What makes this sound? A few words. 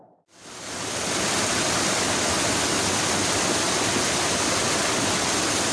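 stream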